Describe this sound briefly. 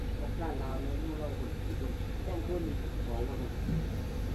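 Steady low rumble with a constant faint hum, under quiet, scattered voices speaking in short snatches.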